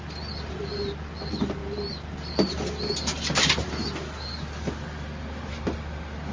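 Pigeons cooing over and over, with a few light knocks and a brief rustle about three and a half seconds in.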